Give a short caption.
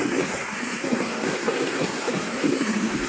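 Shallow river water rushing and splashing over rocks in small rapids: a steady rush of flowing water that grows slightly louder.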